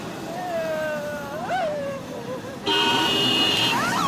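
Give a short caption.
Chainsaw engine revving in repeated bursts.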